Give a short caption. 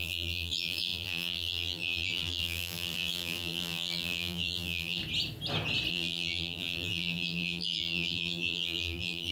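A flock of chicken chicks peeping all together, many high peeps overlapping without a break.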